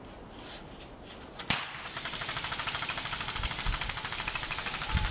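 Airsoft electric rifle firing a long full-auto burst, a rapid even rattle that starts about one and a half seconds in after a single sharp snap.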